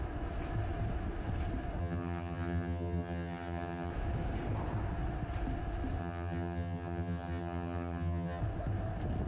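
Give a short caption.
Steady wind and road rumble from riding a bicycle on asphalt, picked up by a handlebar-mounted camera.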